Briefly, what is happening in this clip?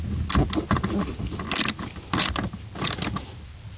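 Mostly near silence, broken by faint, scattered clicks and scrapes of the blower motor's mounting screws being turned into the plastic housing.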